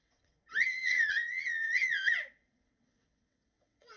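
A toddler's loud, high-pitched scream of about two seconds, starting just under a second in, with a wavering pitch.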